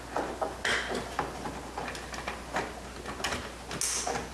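Plastic clicks and rattles of wiring-harness connectors being handled and plugged into a truck door's power window switch panel, with a sharp click about a second in and another near the end.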